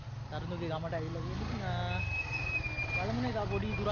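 Men talking over a motorcycle engine idling with a steady low rumble.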